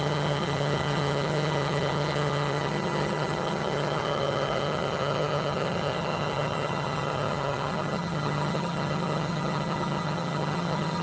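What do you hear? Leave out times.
Yamaha MT-09's three-cylinder engine running steadily, its note shifting a few times.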